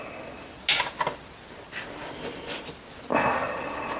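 A few small metallic clicks and knocks from a socket wrench working a 10 mm bolt on an electric drive unit's inverter: a sharp click about a second in, two lighter ones just after, and a louder clink near the end that rings briefly.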